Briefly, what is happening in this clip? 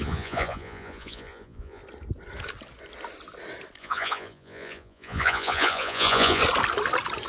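Bass on a stringer moving and splashing in shallow water.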